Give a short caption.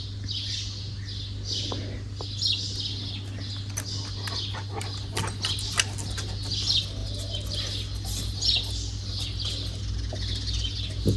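Small birds chirping over and over, faint, over a steady low hum.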